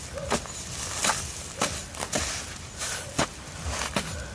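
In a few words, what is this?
hand tool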